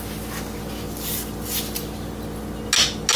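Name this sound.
tapping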